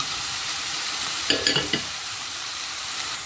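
Minced chicken with onion and garlic sizzling in oil in a pan, stirred with a wooden spoon; the spoon scrapes briefly against the pan a little before halfway.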